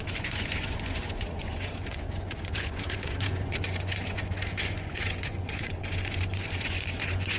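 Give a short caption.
Long paper receipt rustling and crackling as it is handled and unrolled, in many short crisp crackles, over a low steady hum.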